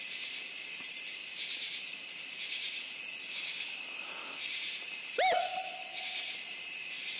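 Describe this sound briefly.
Night chorus of crickets and other insects: a steady shrill trilling with pulsing bursts of higher buzzing.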